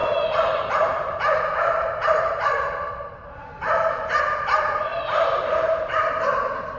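Kerry Blue Terrier barking over and over in quick, high-pitched barks, about two or three a second. The barking comes in two long runs with a short break about halfway.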